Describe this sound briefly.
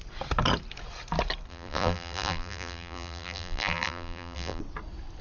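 Raw whole chicken being handled and washed by hand in a large metal basin with a little water: scattered knocks and clinks against the basin and wooden board, a handful of them sharp and loud, between quieter wet rubbing and handling noises.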